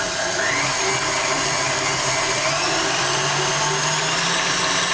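KitchenAid Artisan stand mixer switched on suddenly and running steadily, its motor humming as the beater mixes liquid cake batter in the steel bowl.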